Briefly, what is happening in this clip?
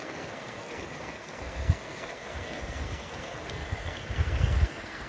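Steady rush of a running mountain stream.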